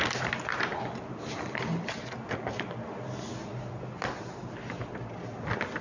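Sheets of paper rustling as they are handled, with scattered small knocks and one sharp click about four seconds in.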